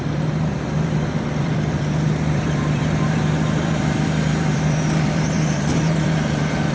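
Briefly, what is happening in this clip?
Off-highway logging truck's diesel engine running steadily as it hauls a multi-trailer log load slowly past.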